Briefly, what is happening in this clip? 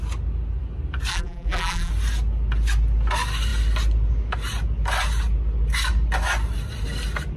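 Steel trowel scraping as it spreads a skim coat across a wall, in many short, irregular strokes, over a steady low rumble.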